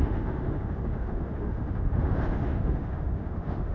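Steady low background rumble, with a few faint handling sounds as a battery is fitted into a plastic phone sleeve case.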